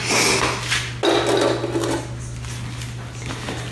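Metal engine parts being handled and set down: a short rustling scrape, then one sharp metallic clink a little over a second in that rings briefly.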